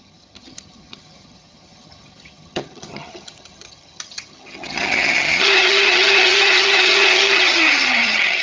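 An electric blender switches on about five seconds in and whirs loudly, blending garlic cloves with water into garlic juice. Its motor pitch drops away near the end as it winds down. A few light knocks come before it starts.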